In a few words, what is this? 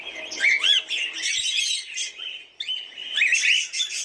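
cockatiel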